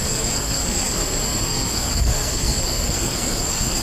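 Field insects shrilling steadily, a continuous high-pitched drone, with a soft low thump about two seconds in.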